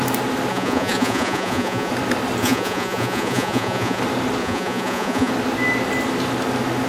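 Steady low hum and hiss of computer equipment running, with a few faint clicks and a brief high tone about five and a half seconds in.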